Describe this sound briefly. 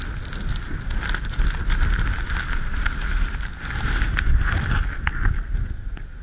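Gale-force storm wind buffeting the camera's microphone in a heavy, uneven low rumble, over the rush of storm surf breaking on the beach.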